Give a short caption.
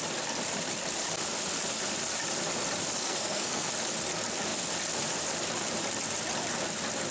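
Heavy rain pouring steadily, a dense even hiss.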